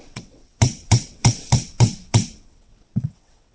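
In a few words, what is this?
revolver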